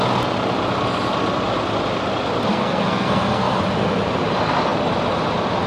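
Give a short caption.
A Volvo semi-truck tractor with its trailer reversing slowly, its diesel engine running steadily.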